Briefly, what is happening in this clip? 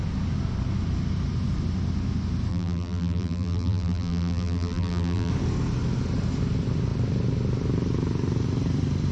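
Town street ambience with motor traffic: engines running and vehicles passing in a steady, low rumbling wash.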